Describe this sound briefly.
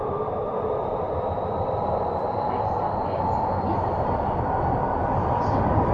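Kyoto Municipal Subway 50 series train running, heard from on board.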